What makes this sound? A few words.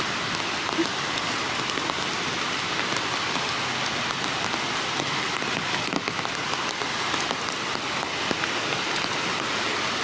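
rain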